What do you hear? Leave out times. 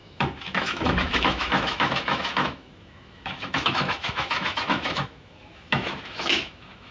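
A spoon beating and scraping a runny cake batter of eggs, sugar and melted margarine in a plastic bowl.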